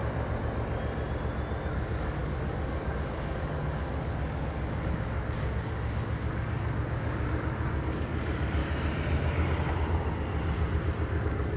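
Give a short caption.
Several BNSF diesel locomotives pulling a train out at low speed: a steady low diesel engine rumble.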